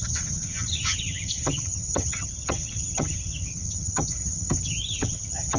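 A small hand hammer striking repeatedly at the ground, sharp blows about two a second from about one and a half seconds in. A steady high cricket drone runs under them.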